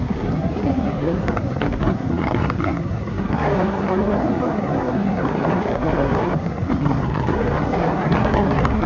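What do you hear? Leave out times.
Wind buffeting the microphone of a camera rig lifted by a kite.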